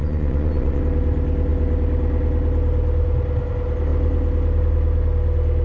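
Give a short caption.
Narrowboat's diesel engine running steadily at cruising speed, a low drone with a steady hum.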